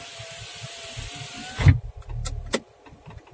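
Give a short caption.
Opel Cascada's right-door power window motor whining as the glass runs, in two runs.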